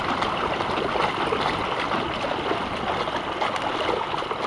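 Steady rushing noise of water and wind from a small sailboat out on a lake, starting suddenly.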